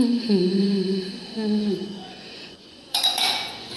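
A woman humming a devotional tune in long held notes, fading out about two seconds in. A brief crinkling rustle follows near the end.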